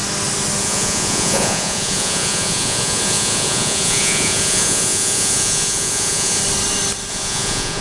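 Drive motor of a stainless steel rotating jib crane running steadily as the boom slews with its load: a steady, hiss-like whirr with a constant hum under it, dropping slightly about six and a half seconds in.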